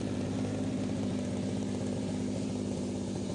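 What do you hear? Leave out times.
A 35 cc Moki M210 engine on a giant-scale P-51 Mustang model, running loud and steady at high revs.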